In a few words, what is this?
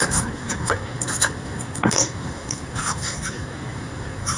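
jigsaw puzzle pieces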